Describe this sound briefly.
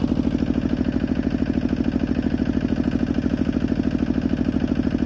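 Walking tractor's single-cylinder diesel engine running steadily, with fast, even firing pulses, powering the water pump used for drilling the well.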